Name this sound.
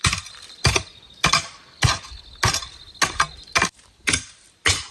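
hand tool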